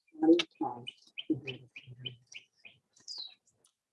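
A songbird chirping in a quick run of short high notes, about four a second, then one falling whistle near the end. Under it a man's low voice murmurs briefly, loudest about half a second in.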